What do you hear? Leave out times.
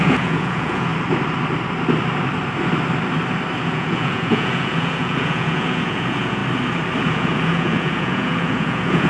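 Hyundai 215 crawler excavator travelling on its tracks: its diesel engine runs steadily, with the mechanical noise of the moving machine.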